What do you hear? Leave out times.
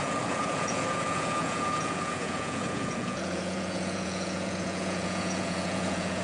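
John Deere tractor engine running under load while pulling a McHale V660 round baler, with the baler's machinery working and a steady high whine over the engine. The sound shifts abruptly a few times.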